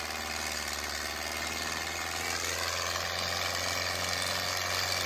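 Diesel tractor engines running hard under load as a Mahindra Arjun Novo 605 and a John Deere 5075E pull against each other, chained together in a tug-of-war. The engines make a steady low drone.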